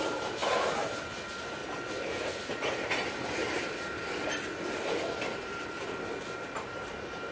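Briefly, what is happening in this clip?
Freight train of tank cars rolling past close by.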